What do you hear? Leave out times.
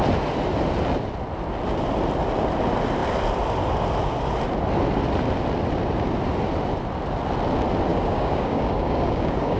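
Airflow of a paraglider in flight rushing over the camera microphone: loud, steady wind noise with a few brief dips.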